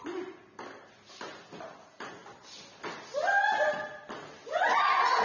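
A quick table-tennis rally: the ping-pong ball clicking sharply off the paddles and table top several times. From about three seconds in, two loud, high-pitched shouts from a player follow, the second the louder and longer.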